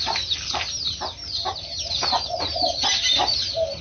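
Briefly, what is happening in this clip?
A brood of chicks peeping rapidly and continuously in short, high, falling chirps, with a hen clucking lower beneath them.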